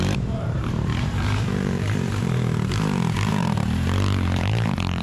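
Underbone motorcycle engines revving up and down over and over, several overlapping at once.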